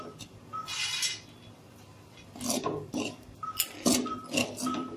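A steel spoon scraping and stirring popcorn kernels through hot salt in a steel kadhai. The strokes come unevenly, with gritty rasps and metal clinks, bunched more thickly in the second half.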